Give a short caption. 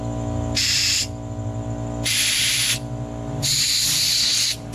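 Compressed-air blow gun blasting air into and through a lawn mower carburetor to clean it out.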